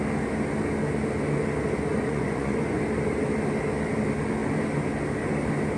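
Steady hum of ventilation fans: an even whooshing noise with a few constant tones running through it, unchanging throughout.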